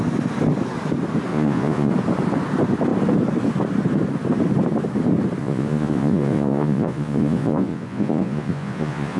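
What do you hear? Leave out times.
Wind buffeting the microphone from a moving vehicle, mixed with road and traffic noise: a continuous loud, low rumble.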